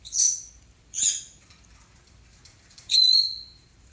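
A caged pet bird calling: two short, high chirps in the first second and a half, then a louder, clearer whistled call about three seconds in.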